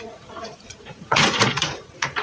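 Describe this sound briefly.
A spring-loaded desoldering pump (solder sucker) being cocked and fired again and again.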